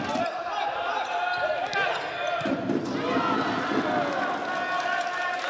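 Indoor futsal court sounds: sneakers squeaking on the wooden floor and ball thuds, with players' shouts and crowd noise.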